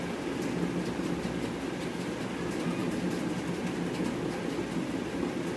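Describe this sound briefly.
Steady low mechanical hum and rumble.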